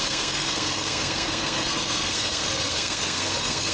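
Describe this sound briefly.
Band sawmill running steadily, its blade cutting lengthwise through a large trembesi (rain tree) log.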